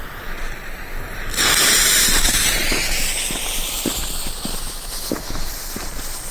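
Fuse of a Tieftonheuler bomb tube catching from a lighter and hissing loudly from about a second in, the hiss slowly weakening, with footsteps on paving stones.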